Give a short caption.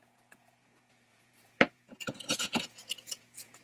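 An aluminium electric-motor housing being handled and worked apart on a wooden block. Scattered metallic clicks and knocks.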